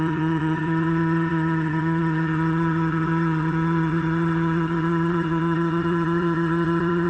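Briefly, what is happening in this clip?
Finwing Penguin RC plane's electric motor and propeller whining steadily in flight.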